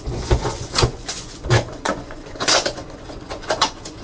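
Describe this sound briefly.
Trading-card packs and a cardboard box being handled on a table: a string of irregular clicks, taps and rustles, with a few louder knocks and scrapes.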